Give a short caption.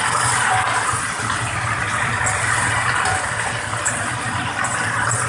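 Chopped leafy greens sizzling in hot oil and garlic in a pan as they are stir-fried, a wooden spatula tossing them.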